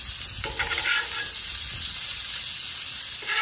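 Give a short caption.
Fish fillets sizzling steadily in oil and butter on a hot Blackstone flat-top griddle. A few light clicks and scrapes come as more pieces are laid down with a spatula.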